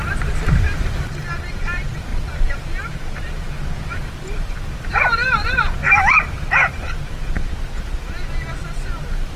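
A dog gives a short run of high, wavering yelps and whines about four and a half to six and a half seconds in. Under it runs a steady low rumble of wind and bike tyres on a gravel path.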